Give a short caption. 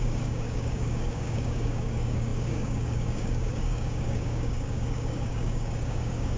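Car driving at road speed: a steady engine hum under even tyre and road noise.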